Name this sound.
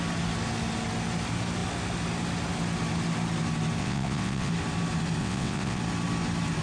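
motor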